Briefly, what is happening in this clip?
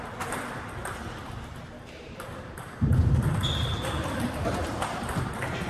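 Table tennis ball in a rally: a string of sharp clicks as it is struck by the paddles and bounces on the table.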